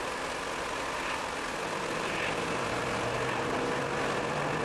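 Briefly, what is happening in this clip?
Steady car noise heard inside the cabin while driving on a wet road: engine and tyre hiss.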